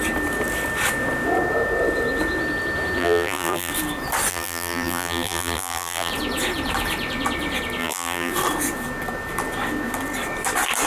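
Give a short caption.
Bernese Mountain Dog puppy's claws and paws tapping and scraping on stone patio tiles as it paws at a hairbrush and knocks it about: scattered sharp clicks.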